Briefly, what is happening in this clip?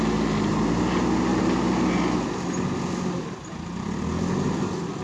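JCB 3DX backhoe loader's diesel engine working under load as the front loader bucket moves soil.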